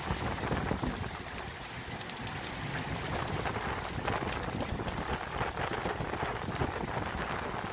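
Heavy rain from a hail storm falling on wet concrete, a dense steady patter with scattered sharp ticks from hailstones. One louder tick comes about two seconds in.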